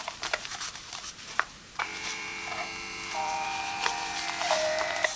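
Handling clicks and rustle of a RENPHO eye massager's fabric-padded mask, then about two seconds in its internal motor starts running with a steady electric hum that shifts pitch a few times.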